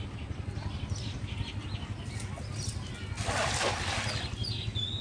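A cast net landing on a pond, a brief splash from its weighted rim hitting the water about three and a half seconds in. Faint bird chirps and a steady low hum are heard throughout.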